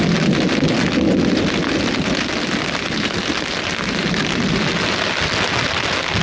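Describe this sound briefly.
Steady rain falling, with thunder rumbling low several times.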